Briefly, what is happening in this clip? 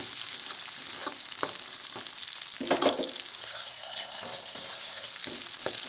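Shallots, garlic and chilies sizzling in hot oil in a metal wok, with a metal spatula repeatedly scraping and knocking against the pan as they are stir-fried.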